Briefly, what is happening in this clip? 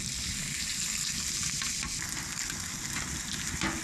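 Sausage patties and eggs sizzling in a frying pan on a small wood stove.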